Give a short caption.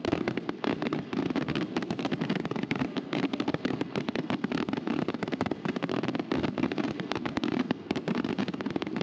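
Aerial firework shells bursting.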